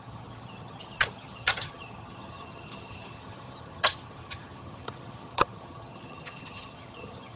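A handful of sharp clicks and taps a second or two apart, over a low steady hum, with a few faint brief high whistles.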